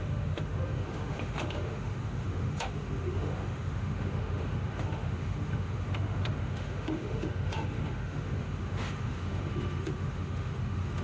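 Scattered clicks and knocks of hands and tools working on hoses and fittings around a Camry Hybrid's electric water pump, over a steady low hum. The two sharpest clicks come about one and a half and two and a half seconds in.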